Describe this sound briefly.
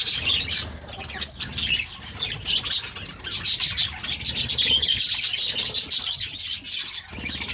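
Caged budgerigars chattering, a steady run of quick high chirps and warbles.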